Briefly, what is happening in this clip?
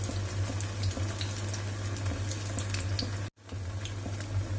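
Banana-flower and chana dal vadai frying in hot oil in an iron kadai.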